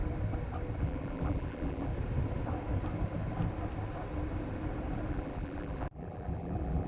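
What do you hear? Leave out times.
Steady rushing of wind on the microphone over the hum and rattle of a mountain bike's knobby tyres rolling on pavement.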